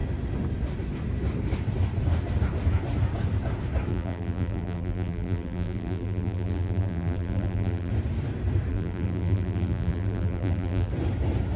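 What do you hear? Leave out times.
Loaded Norfolk Southern coal hopper cars of a freight train rolling past close by: a steady, loud rumble of steel wheels on the rails that holds even throughout.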